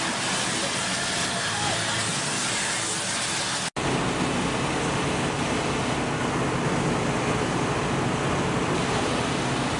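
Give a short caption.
High-pressure washers blasting water onto metal equipment: a steady, loud hiss of spray, in three clips cut together. A low rumble joins in the last section.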